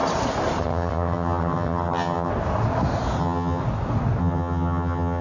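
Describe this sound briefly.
A Land Rover Defender's tyres rolling and crunching over packed snow and ice, a loud rumbling noise with the engine humming beneath.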